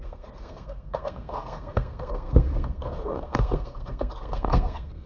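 Cardboard mailer box being torn open by hand: faint scratchy rustling as the tear strip is pulled off along the edge and the lid is lifted, with several sharp snaps of the cardboard.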